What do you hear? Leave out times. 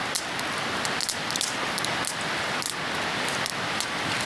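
Wood campfire burning.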